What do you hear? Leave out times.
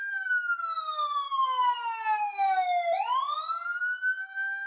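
Fire truck siren wailing as the countdown timer's alarm at zero. Each cycle climbs quickly in pitch, holds briefly at the top.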